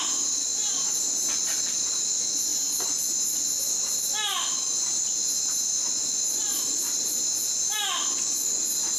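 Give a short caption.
Steady chorus of crickets and other insects.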